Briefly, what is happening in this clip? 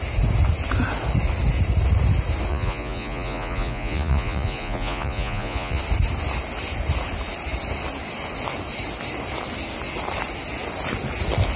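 A steady, high-pitched chorus of cicadas with a fine rapid pulsing.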